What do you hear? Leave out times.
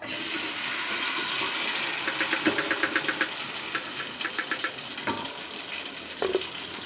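Blended chilli spice paste hitting hot oil in a stainless steel stockpot.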